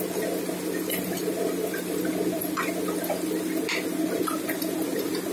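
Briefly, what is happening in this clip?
Water dripping onto wet leaves in the dark.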